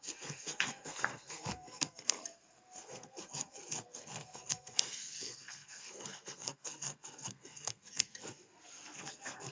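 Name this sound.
scissors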